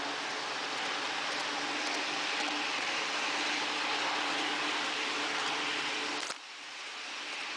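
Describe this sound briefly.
Garden-railway model train running at speed, heard from a camera riding on its roof: a steady rushing running noise with a faint hum.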